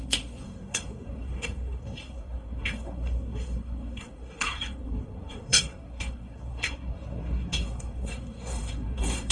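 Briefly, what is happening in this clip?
Metal chopsticks clicking against a porcelain bowl and against each other while picking up food, with chewing in between.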